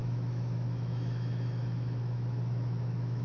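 A steady low hum with an even hiss beneath it, unchanging throughout: background room tone with no distinct sound event.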